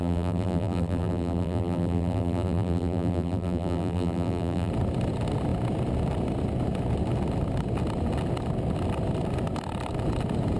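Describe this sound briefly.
A scooter riding along at road speed, wind rushing over the microphone with the engine running underneath.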